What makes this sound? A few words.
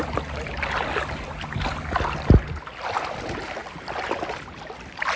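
water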